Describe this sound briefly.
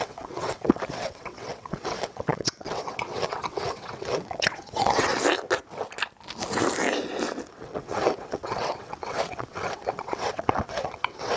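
Close-up wet crunching and chewing as mouthfuls are bitten straight out of the juicy red flesh of a half-moon watermelon, with several louder bites along the way.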